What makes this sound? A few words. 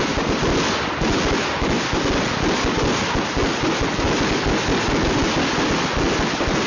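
fireworks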